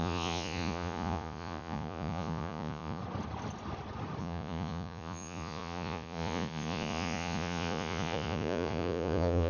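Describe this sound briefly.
A car driving along a road, heard from inside: steady engine hum and tyre noise, the engine pitch rising and falling a few times as it speeds up and slows down, with other traffic passing close by.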